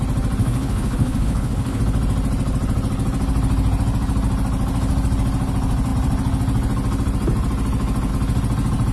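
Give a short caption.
Outrigger fishing boat's engine running steadily under way, a loud continuous drone with the hiss of water and wind over it.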